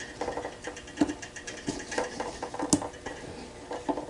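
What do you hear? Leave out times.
Irregular light clicks, taps and scratches of hands handling plastic electrical parts and wiring connectors on a motorcycle frame, with a few sharper knocks.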